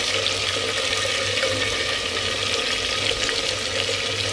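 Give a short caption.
Fish pieces frying in hot oil in a clay pot: a steady sizzle with fine crackling, over a faint low steady hum.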